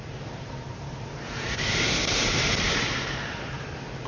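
A steady low rumble with a hiss that swells up about one and a half seconds in and fades back out before the end, like a whoosh.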